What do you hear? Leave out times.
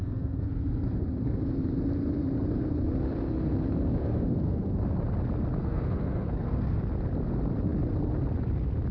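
KTM 1290 Super Adventure R's V-twin engine running under way on a gravel road, with a constant rush of wind and tyre noise. The engine note swells and rises in pitch a few times as the bike accelerates.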